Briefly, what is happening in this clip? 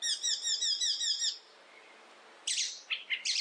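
Icterine warbler singing.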